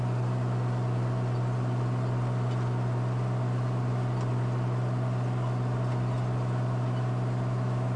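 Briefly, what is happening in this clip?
Oliver farm tractor engine running steadily under load, towing a loaded lime spreader, with a strong low drone.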